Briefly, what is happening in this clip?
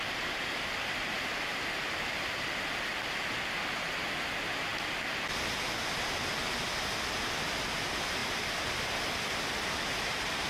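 A large waterfall on the Genesee River, a steady, unbroken rush of falling water.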